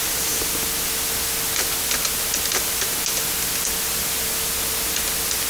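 Computer keyboard keys being typed in quick, irregular clicks, starting about two seconds in, as a username and then a password are entered. A faint steady hum runs underneath.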